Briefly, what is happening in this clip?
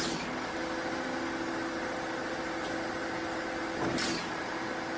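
Small tugboat's diesel engine running with a steady drone.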